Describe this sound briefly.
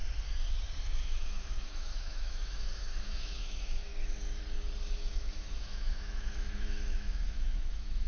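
Boeing 787-9 airliner's jet engines on final approach: a steady rumble with a hiss that swells and eases, slowly growing louder as the plane comes closer.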